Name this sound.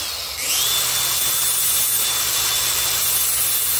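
angle grinder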